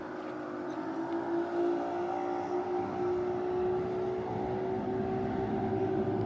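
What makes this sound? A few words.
engine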